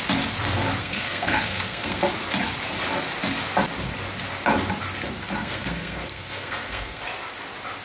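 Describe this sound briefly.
Chopped ginger, garlic, chillies and coconut pieces sizzling in hot coconut oil in a non-stick frying pan, with a wooden spoon scraping and tapping the pan as they are stirred.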